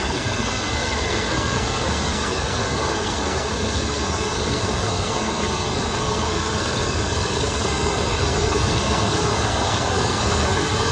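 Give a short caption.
Steam locomotive approaching, its working sound growing steadily louder.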